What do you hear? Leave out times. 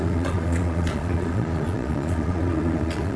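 A few light clicks and taps of metal chopsticks and a spoon while eating, over a steady low hum of the dining room.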